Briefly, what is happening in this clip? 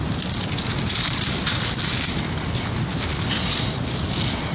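Thin Bible pages rustling and crinkling as they are leafed through, in short irregular crisp rustles.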